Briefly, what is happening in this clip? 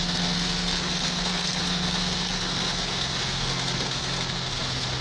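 Heavy rain hitting a moving car, heard from inside the cabin, over the steady drone of the Ford Mustang Bullitt's V8, whose pitch steps up and down a few times.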